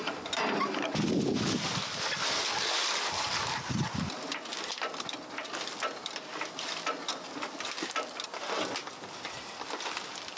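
Hydraulic floor jack being worked by its long handle to lift the front of a truck: repeated irregular clicks and metal knocks, with a few heavier clunks in the first half.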